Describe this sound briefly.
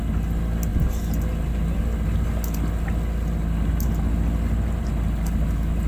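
Yamaha Enduro two-stroke outboard motor running steadily, pushing a small boat.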